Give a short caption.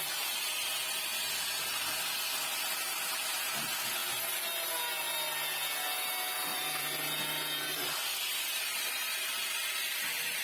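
Handheld angle grinder running continuously under load on metal, its whine shifting up and down in pitch as the disc bears on the work.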